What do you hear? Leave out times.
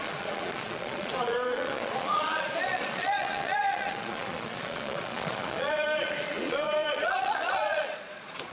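Several voices shouting and calling out over background chatter, with no clear words.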